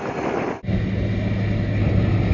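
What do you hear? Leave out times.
International Harvester 3388 articulated tractor's six-cylinder turbo-diesel engine working under load while pulling a harrow across a field.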